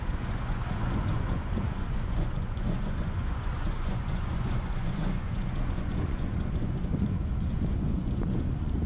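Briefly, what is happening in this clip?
Wind buffeting the microphone of a moving bicycle, with street traffic passing alongside.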